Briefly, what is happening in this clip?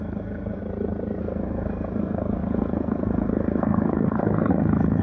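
AgustaWestland AW139 helicopter approaching and landing.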